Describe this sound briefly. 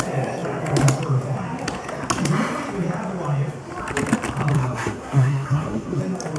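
Muffled talk-radio speech from an AM broadcast playing in a small room, with irregular computer keyboard typing clicks over it.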